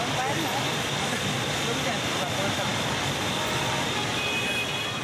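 Steady, dense street noise of motorbike traffic and crowd chatter, with no single voice standing out.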